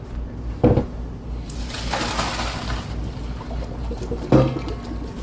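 Pot of boiled pasta water poured out into a colander in the sink: a rush of water lasting about a second and a half, with a sharp clunk shortly before it and another a couple of seconds after.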